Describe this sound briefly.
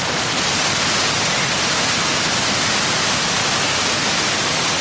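The Rhine Falls at close range: a loud, steady rush of heavy water crashing into the river.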